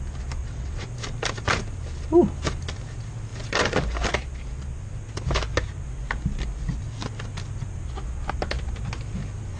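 A deck of tarot cards being shuffled by hand and cards set down, a run of short card clicks and flicks, loudest near two and four seconds in.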